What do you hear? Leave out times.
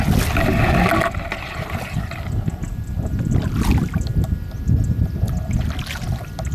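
Wind buffeting the microphone over water lapping against a kayak hull.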